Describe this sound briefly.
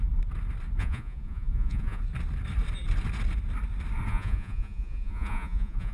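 Wind buffeting an action camera's microphone.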